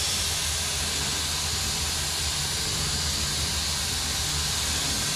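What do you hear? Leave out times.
Gravity-feed paint spray gun hissing steadily as compressed air atomises single-stage acrylic urethane paint.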